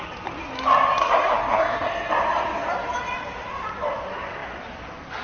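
A dog barking and yipping repeatedly, loudest about half a second in and tailing off later, with voices mixed in.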